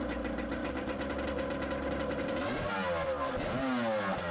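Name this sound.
outboard motor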